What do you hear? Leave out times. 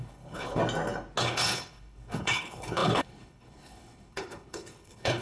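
Hand tools and metal parts clinking and clattering on a steel workbench while an aluminium brake pedal assembly is taken apart with pliers and a wrench: about half a dozen irregular sharp metallic knocks with a short ring.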